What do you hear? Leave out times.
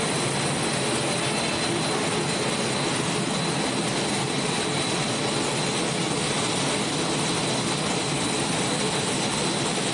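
Corn flakes production line machinery running.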